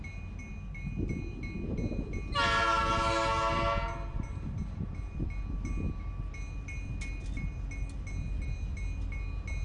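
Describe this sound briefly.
Diesel freight locomotive air horn.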